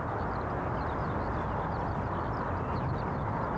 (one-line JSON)
{"title": "Contención Island Day 50 inner south - Walking to the sounds of Contención Island Day 50 Tuesday February 23rd", "date": "2021-02-23 10:50:00", "description": "The Drive Moor Crescent Great North Road Grandstand Road\nWind\nsound is tossed and shredded\nby the gusts\nthe skylarks sings\nabove the gale\nJackdaws stay low\ndogwalkers wrapped against the weather", "latitude": "54.99", "longitude": "-1.62", "altitude": "65", "timezone": "Europe/London"}